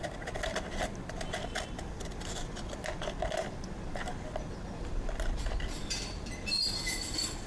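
Metal tweezers clicking and scraping against coins and the sides of a plastic cup of toilet-cleaner liquid while fishing the coins out: an irregular run of light clicks and clinks, a few ringing briefly.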